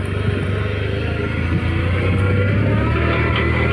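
Toyota forklift's engine running as the forklift drives across loose sand, getting a little louder and rising slightly in pitch from about halfway through.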